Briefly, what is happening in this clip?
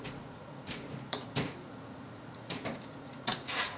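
Irregular clicks and light knocks of a USB flash drive being handled and pushed into a computer's USB port.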